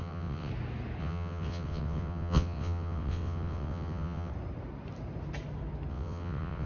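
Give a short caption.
Steady low rumble of city background noise with a few isolated sharp clicks.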